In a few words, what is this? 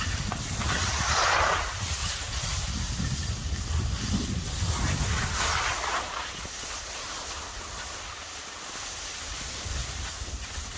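skis on snow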